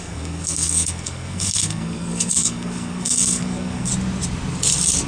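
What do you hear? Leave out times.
Wooden pencil being turned in a small handheld sharpener.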